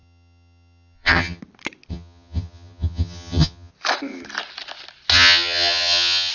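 A second of silence, then a string of sharp clicks and pops, followed by a loud hissing burst lasting just over a second.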